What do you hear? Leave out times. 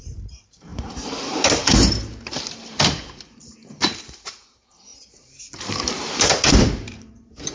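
Steel drawers of a Mac Tools Tech Series toolbox sliding open and shut over and over, each close landing with a good solid clunk.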